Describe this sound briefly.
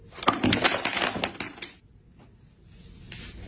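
Hard plastic and metal makeup containers clattering together in the hands: a single click.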